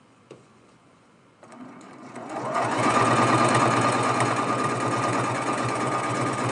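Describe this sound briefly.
Sewing machine running steadily as it free-motion quilts loops through a layered mug rug.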